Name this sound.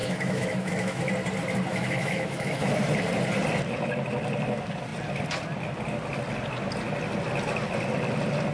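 car engine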